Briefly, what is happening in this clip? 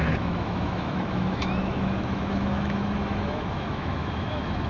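Road traffic and running vehicle engines with a steady low hum, and voices in the background. The sound changes abruptly several times.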